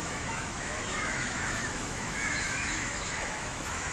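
Crows cawing over and over, roughly one call a second, over a steady low background noise.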